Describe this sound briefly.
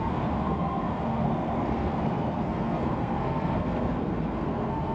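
Inside an SMRT C151 metro train car running along the line: the steady rumble and rattle of the car and its wheels on the rails, with faint short tones coming and going.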